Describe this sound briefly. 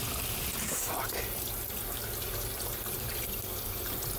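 Steady rush of running water, like a tap running into a sink.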